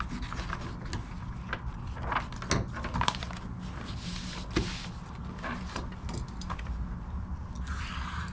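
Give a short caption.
Objects being handled and rubbed, with scattered light clicks and a few short rustling swishes.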